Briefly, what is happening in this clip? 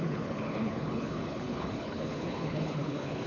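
Steady background hubbub of a busy exhibition hall: indistinct crowd voices and hall noise at an even level, with no single sound standing out.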